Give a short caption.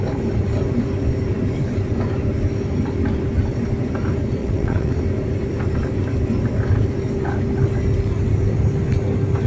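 Claas Tucano 470 combine harvester running steadily while cutting grain, heard from inside the cab: a low engine and threshing rumble with a constant whine over it.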